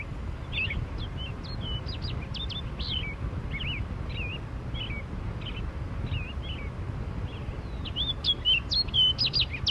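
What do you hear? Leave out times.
A bird chirping: short, clear notes repeated in several runs.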